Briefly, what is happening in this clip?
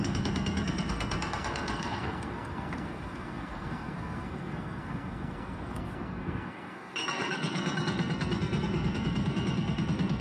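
Hydraulic breaker on a Takeuchi TB2150R compact excavator hammering concrete in rapid, evenly spaced blows, with the excavator's engine running underneath.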